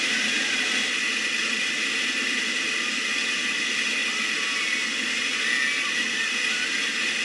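River rapids rushing steadily as whitewater pours over rocks.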